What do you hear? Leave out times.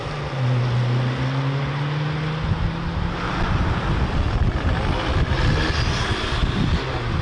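Lowered VW Golfs' engines accelerating away.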